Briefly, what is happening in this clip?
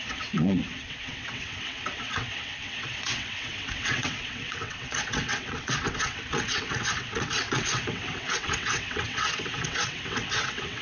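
Hand screwdriver turning the retaining screw into the plastic front cover of a Hive thermostat receiver.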